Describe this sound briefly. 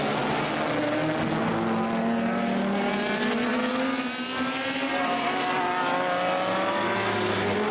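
Racing cars' engines accelerating past one after another, often several at once, each note rising in pitch and dropping back at the gear changes.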